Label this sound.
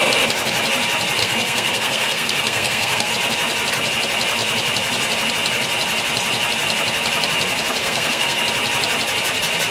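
power hammer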